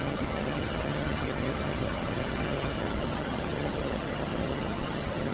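Whitewater of a small waterfall in a stream rushing steadily, an even, unbroken noise.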